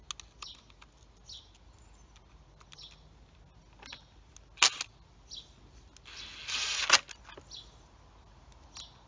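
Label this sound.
cordless driver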